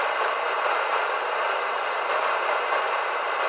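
Galaxy DX 949 radio's speaker giving a loud, steady rush of static that cuts in suddenly, with no voice on it, while its meter needle shows a signal coming in.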